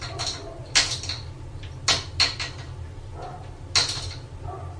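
Cupboard doors clacking and rattling against a plastic child lock as a kitten paws and pulls at it: a run of sharp knocks in short clusters, the loudest about one, two and four seconds in.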